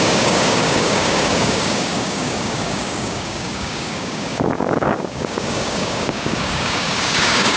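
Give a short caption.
Heavy ocean surf breaking on a sandy beach, a steady noisy rush of big waves with some wind on the microphone.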